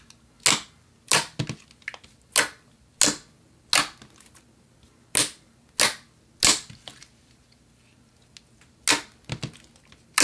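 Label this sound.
slime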